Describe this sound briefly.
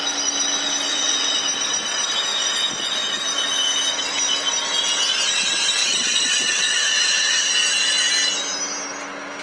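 Bombardier AGC railcar rolling into the station with a rumbling approach.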